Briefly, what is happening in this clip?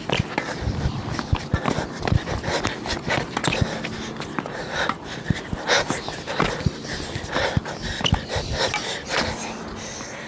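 Tennis balls struck softly with sliced strokes and bouncing on a hard court in an unhurried back-and-forth rally, heard as scattered, irregular knocks. Footsteps on the court come between the shots.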